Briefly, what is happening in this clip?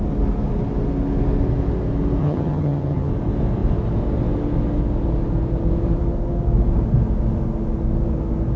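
Car driving along a road, heard from inside the cabin.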